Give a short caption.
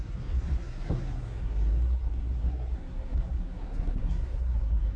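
A Jeep driving slowly over a dirt trail, heard from inside the open cab as an uneven low rumble of engine and tyres.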